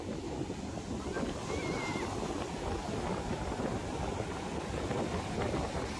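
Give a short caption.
Ocean waves breaking on a sandy beach, heard as a steady rushing noise with wind buffeting the microphone.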